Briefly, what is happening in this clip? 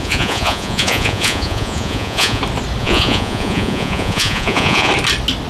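Manual caulking gun working along a window frame: irregular metallic clicks of its trigger and plunger rod, with short rasping bursts as the bead is laid. A low steady hum runs underneath.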